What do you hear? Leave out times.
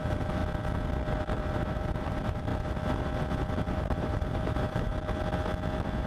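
Hyosung GT125's 125 cc V-twin engine running steadily at high revs, flat out in top gear with the speed still climbing, over heavy wind noise on the microphone.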